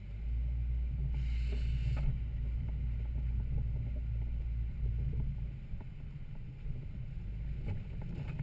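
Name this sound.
SUV engine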